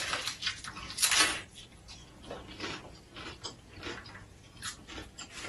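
A person biting into and chewing a crunchy hard-shell taco close to the microphone. A sharp crunch comes as the bite is taken, another about one and a half seconds in, then softer chewing crunches.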